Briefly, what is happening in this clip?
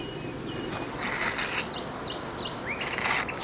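Countryside ambience: birds chirping on and off over a steady background hiss.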